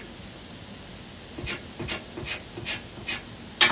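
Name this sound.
pastel pencil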